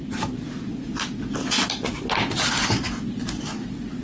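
Pages of a picture book being turned and handled: faint paper rustles and a few soft taps, the loudest a little past the middle.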